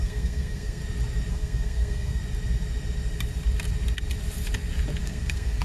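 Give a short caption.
A steady low rumble with a faint constant hum, over which come scattered light clicks and rustles as a plastic CD jewel case and its paper booklet are handled.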